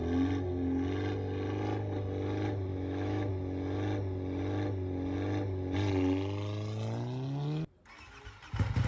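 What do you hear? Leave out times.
Volkswagen Golf GTI MK6's turbocharged 2.0-litre four-cylinder through a custom full exhaust system with valves, idling steadily.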